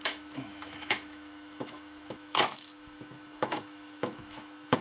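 Plastic case of a small UPS being pried open at its snap-fit clips: a series of sharp cracks and clicks as the plastic strains, with a longer crackle in the middle and the loudest snap near the end. A steady hum runs underneath.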